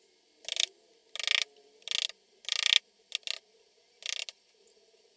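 A small hammer tapping wooden letter patterns down into moulding sand: a series of short, gritty taps, roughly one every three-quarters of a second, with a last tap near the end.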